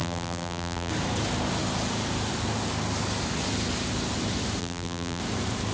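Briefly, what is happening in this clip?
Takoyaki cooking on a griddle, sizzling in a steady hiss over a low, even hum.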